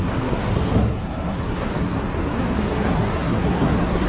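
Ocean surf washing steadily into a sea cave, with wind buffeting the microphone.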